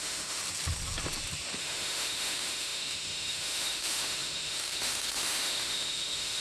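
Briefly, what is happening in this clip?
Fern fronds and leafy branches rustling as they are handled and pressed into place over a shelter, louder now and then. A steady, high-pitched drone of forest insects runs underneath.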